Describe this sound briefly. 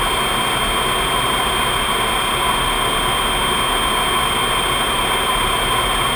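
Steady flight-deck noise of a C-5 Galaxy transport jet in level flight: a constant rush of airflow and turbofan engine hum, with a steady high whine over it.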